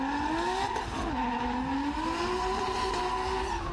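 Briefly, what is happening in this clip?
Drift car engine revving up and down over and over as the car slides, with tire squeal and a steady low rumble underneath.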